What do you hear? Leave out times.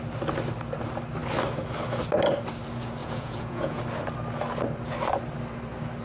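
Plastic hamster-cage tube parts handled and wiped dry with paper towel: scattered knocks and rustles.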